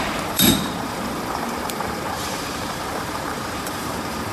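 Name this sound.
hammer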